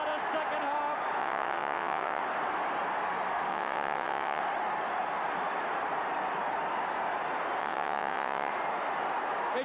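Large stadium crowd cheering a goal, a loud, steady roar with a few pitched shouts in the first second, heard on an old television broadcast recording.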